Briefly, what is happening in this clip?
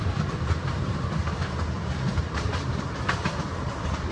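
Open-sided passenger car of a small park train rolling along its track. A steady low rumble runs throughout, with scattered clicks and clacks from the wheels and the car.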